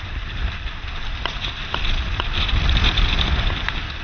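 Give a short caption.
Mountain bike riding over a dirt trail: wind rumbling on the microphone over tyre noise, with scattered clicks and knocks from the bike over bumps.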